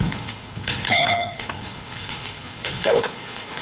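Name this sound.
dog paws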